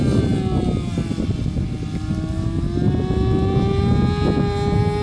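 A 10 cc nitro glow engine on a Depron RC plane, running in flight. Its high buzzing note falls over the first two seconds, then rises again and holds steady.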